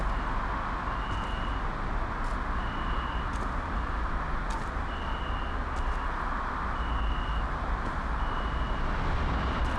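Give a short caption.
Night-time outdoor ambience: a steady low rumble like distant traffic.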